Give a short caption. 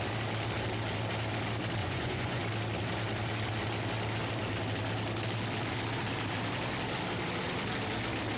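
Supercharged nitro-burning V8 of a 1989 Pontiac Trans-Am funny car cackling at a steady idle through its open zoomie headers.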